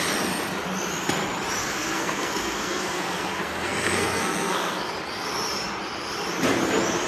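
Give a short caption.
Radio-controlled touring cars racing on a track, their motors giving short high whines that rise and fall in pitch as the cars speed up and slow down through the corners.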